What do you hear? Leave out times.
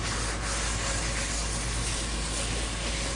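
Paper towel rubbing over the outside of a Stargazer cast iron skillet in repeated wiping strokes, spreading a thin coat of sprayed canola oil for seasoning. The sound is a faint, irregular scrubbing hiss.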